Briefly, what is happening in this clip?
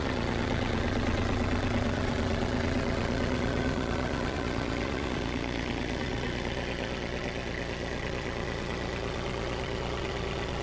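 Iseki TPC15 compact crawler tractor's three-cylinder diesel engine idling steadily, with an even, fast firing beat.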